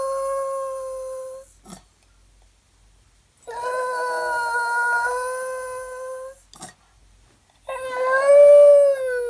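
West Highland White Terrier howling: three long drawn-out howls with short pauses between, the pitch wavering slightly. The last howl is the loudest and rises and then falls away.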